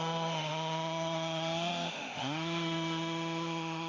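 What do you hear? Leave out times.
Two-stroke chainsaw at high revs, cutting into a felled log, its engine note steady.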